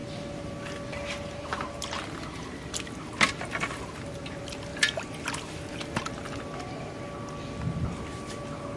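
Hands washing cut pieces of rohu fish in a steel bowl of water: water sloshing and splashing, with a couple of sharp louder splashes about three and five seconds in. A faint steady hum runs underneath.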